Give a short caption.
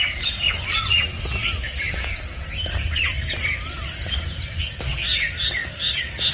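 Morning chorus of many birds chirping at once.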